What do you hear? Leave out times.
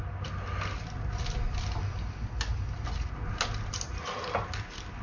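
Insulated screwdriver undoing the terminal screws of a 24-gang light switch: small irregular clicks and scrapes of metal on metal as the screws turn and the switch wires are worked loose.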